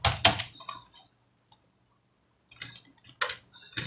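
Computer keyboard keys being pressed: a few separate clicks at the start, a pause, then another short run of key clicks about three to four seconds in.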